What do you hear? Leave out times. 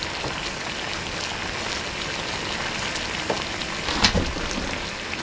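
Water at a rolling boil in a metal backpacking pot over a small homemade can stove's flame: a steady bubbling hiss.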